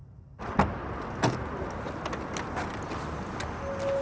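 Car door being opened and handled as a man gets out of the vehicle: two sharp latch clicks about a second in, then smaller knocks and rustling, over outdoor noise.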